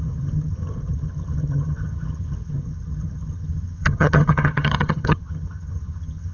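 Steady low rumble with a faint hiss, broken about three and a half seconds in by a second of rapid clicking and clattering as a hand sifts through shells and coral rubble in shallow water.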